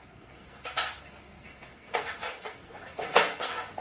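Hand tools and metal equipment parts knocking and clinking as they are handled and set down: a knock about a second in, a run of clinks around two seconds, and the loudest clatter near the end.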